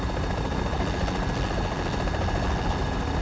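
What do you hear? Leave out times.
Steady drone of a helicopter's engine and rotor heard from inside the cabin.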